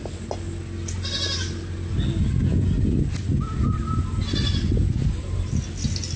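A goat bleating twice, each call about half a second long, over a low rumbling noise that is loudest in the middle.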